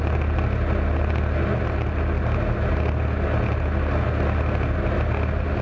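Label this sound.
airplane engine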